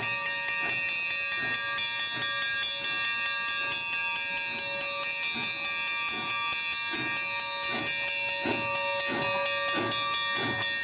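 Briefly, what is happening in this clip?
Steam locomotive No. 18 on the move.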